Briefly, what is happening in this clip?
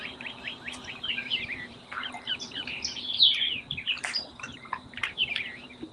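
Wild birds calling: many overlapping short chirps and quick downward-slurred whistles.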